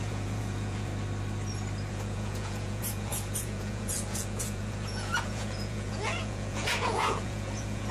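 Puppies giving short whines and yips, loudest about seven seconds in, over a steady low hum, with a few sharp clicks a little before the middle.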